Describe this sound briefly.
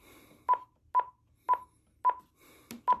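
Keypad beeps from a Uniden cordless phone base.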